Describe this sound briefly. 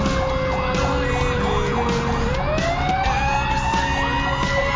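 Fire-rescue truck sirens heard from inside the cab while responding.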